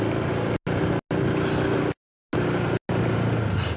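Vehicle engine running steadily as the vehicle pulls away from a stop. The sound drops out to dead silence several times for a split second, with a longer gap near the middle.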